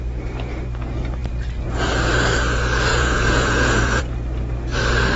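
Aerosol spray can spraying in two bursts: a hiss of about two seconds starting two seconds in, then a second burst starting near the end.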